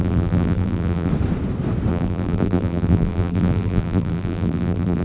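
Steady wind rush and buffeting on a helmet-mounted microphone while riding a Vespa GTS 300 scooter at road speed, with the scooter's running and road noise underneath.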